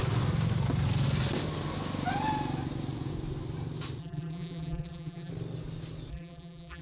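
A motor vehicle's engine drone, loudest at first and fading away over several seconds, as of one passing by and receding. A sharp click comes about a second in.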